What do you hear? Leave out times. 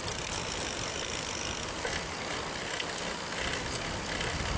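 Giant FastRoad Advanced 1 road bike rolling along a paved path, heard from a handlebar-mounted camera: steady tyre and wind noise with a low hum underneath. There are scattered clicks and rattles from the bike.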